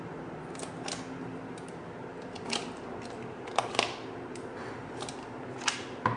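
Handling noise from a white iPad (4th generation) still in its plastic protective film: a scattering of sharp clicks and taps as fingers grip and touch the tablet and it is set down on a wooden desk, over a steady low hum.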